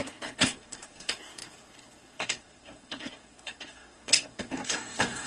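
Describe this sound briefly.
Irregular knocks, clicks and scrapes of wooden framing and trim being pried and pulled loose by hand from a wall opening.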